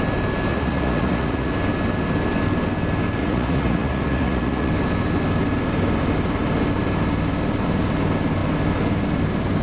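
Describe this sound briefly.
Helicopter in steady flight: loud, unbroken engine and rotor noise with a constant high whine over it.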